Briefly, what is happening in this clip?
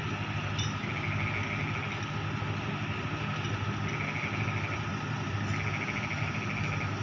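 Heavy diesel engine idling steadily, with a few short metal clinks from work on the steel crane parts.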